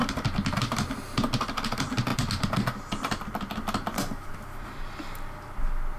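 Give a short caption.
Typing on a computer keyboard.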